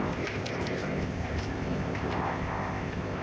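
Steady low rumble of road traffic on a bridge.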